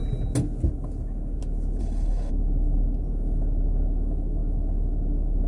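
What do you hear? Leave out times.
Jeep Wrangler engine running with a steady low rumble as the vehicle moves off slowly.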